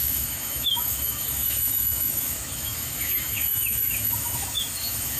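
A few faint, short bird chirps, scattered and widely spaced, over a low steady background rumble.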